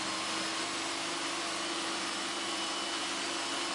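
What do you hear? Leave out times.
Metabo STEB 65 Quick jigsaw running steadily as it cuts through a wooden board, with a vacuum extractor drawing the sawdust through a hose on the saw's dust port.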